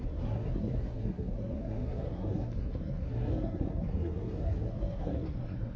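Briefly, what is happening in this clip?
Airflow of a hang glider in flight rushing over the glider-mounted camera's microphone: a loud, steady, low wind rumble.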